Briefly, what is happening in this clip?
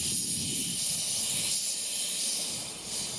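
Narrow-gauge Hunslet saddle-tank steam locomotive 'Irish Mail' with its cylinder drain cocks open, moving slowly.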